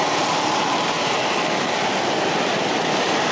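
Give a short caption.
Steady drone of engines from nearby motor traffic.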